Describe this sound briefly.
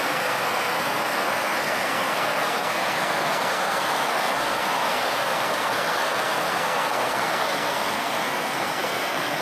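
Tanew river water rushing over a run of small cascades formed by low rock ledges: a steady, even rush with no pauses.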